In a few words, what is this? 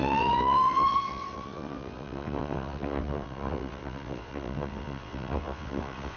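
siren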